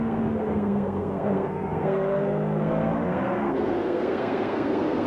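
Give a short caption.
Formula One race car engine heard from onboard, its note dropping and climbing again with gear changes.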